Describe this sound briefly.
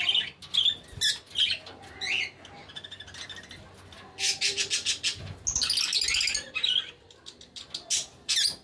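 Several Fischer's lovebirds calling: scattered short, sharp chirps and squawks throughout.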